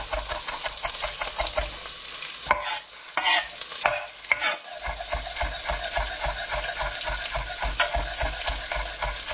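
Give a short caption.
Kitchen knife rapidly chopping garlic cloves on a cutting board, a fast, even run of taps in three bursts with short pauses, over smoked bacon sizzling in a frying pan.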